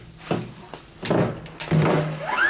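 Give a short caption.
Treadmill head roller being pulled out of the frame by hand: a series of knocks and scrapes as the metal roller and its shaft bump against the frame.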